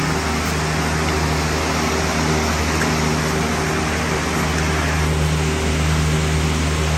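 A steady low machine hum with a constant drone, like a running fan or air-conditioning unit, unchanging throughout.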